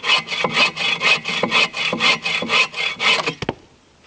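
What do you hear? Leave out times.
Agawa Canyon Boreal 21 folding bow saw cutting a well-seasoned beech log about 4 inches thick, its aggressive blade rasping through the hardwood in quick, even back-and-forth strokes.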